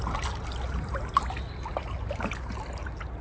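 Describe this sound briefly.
Small waves lapping and splashing irregularly against the lake shore, over a low rumble.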